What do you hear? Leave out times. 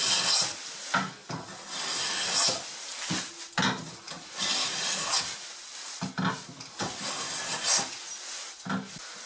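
Hand plane taking fine shavings off the edge of a maple board in repeated strokes, a scraping hiss on each pass, cleaning off table-saw burn marks.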